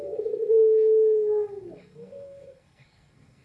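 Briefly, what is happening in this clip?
Female puter pelung, a domestic Barbary dove breed, cooing to call a male: a short stuttering note.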